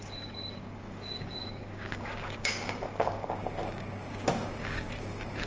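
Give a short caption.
Wooden spatula knocking and scraping against a non-stick frying pan as a coconut-milk rendang sauce is stirred.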